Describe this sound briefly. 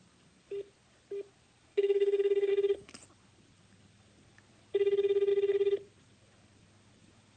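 Japanese telephone ringback tone on a call to a hotel.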